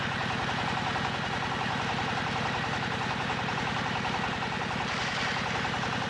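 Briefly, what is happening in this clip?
Engine of a hydraulic water-well drilling rig running steadily, with a dense, even rhythm.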